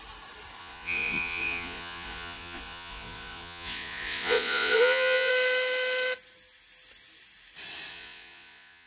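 Steam locomotive's whistle: a short high whistle about a second in over a hiss of steam, then a loud rush of steam and a whistle blast of about two seconds that rises slightly into a steady tone and cuts off sharply, leaving a fading hiss of steam.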